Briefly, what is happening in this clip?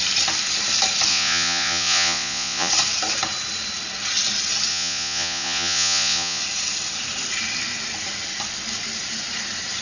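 Lamb chunks and diced carrots sizzling in oil in a stainless steel saucepan, stirred with a wooden spoon.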